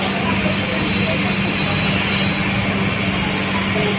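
Steady background noise with a constant low hum and faint, indistinct voices.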